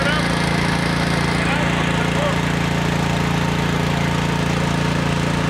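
An engine running steadily at a constant speed, a continuous low drone with no change in pitch.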